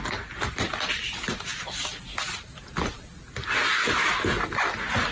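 Light handling noises: scattered soft clicks and taps as plastic zip cash envelopes and a ring-binder wallet are handled, with a longer rustle about four seconds in.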